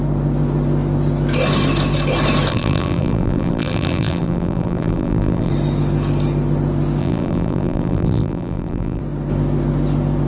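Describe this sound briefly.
Sewing machine stitching fabric in two short runs.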